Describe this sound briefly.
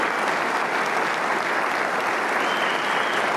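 Audience applauding, breaking out suddenly at the close of a choral piece and holding steady throughout.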